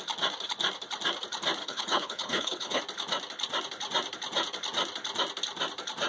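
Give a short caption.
Old Ruston Hornsby diesel engine running steadily while driving a chakki flour mill, making a fast, even mechanical clatter.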